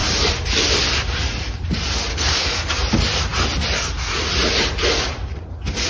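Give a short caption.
A cloth wiped back and forth over a faired cedar hull.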